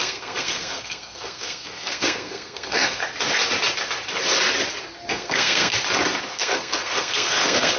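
Gift wrapping paper being torn open and crumpled by hand: irregular crinkling and rustling, with several louder rips.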